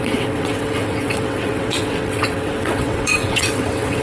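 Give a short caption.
Metal spoon clinking against a ceramic bowl and a plate as stew is scooped and served.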